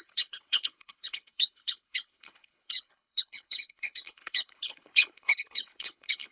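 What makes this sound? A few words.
mouse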